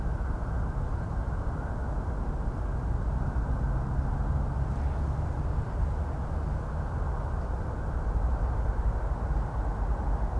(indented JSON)
{
  "title": "East Park Road, Low Fell, Gateshead, UK - East Park Road facing West",
  "date": "2016-08-15 21:30:00",
  "description": "Facing West on East Park Road. Cars drive past on Saltwell Road. Train can be heard going south on East Coast mainline. Recorded on Sony PCM-M10.",
  "latitude": "54.94",
  "longitude": "-1.61",
  "altitude": "62",
  "timezone": "Europe/London"
}